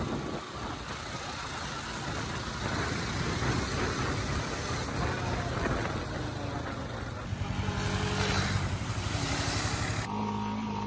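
Honda ATV (four-wheeler) engine running while being ridden over dirt, under a loud rushing noise. About seven and a half seconds in, the engine note turns into a fast pulsing throb as it is revved. Near the end the sound cuts abruptly to a steadier, even hum.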